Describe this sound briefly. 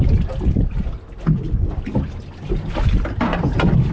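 Wind buffeting the microphone on an open boat, with water splashing and sloshing in the live well as bait is handled.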